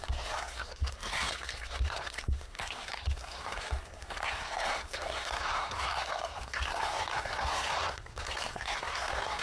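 Raw chicken pieces being mixed by hand in a yogurt, ginger-garlic and lemon-juice marinade in a metal bowl: an irregular wet mixing noise with many soft low thumps as the pieces are turned over.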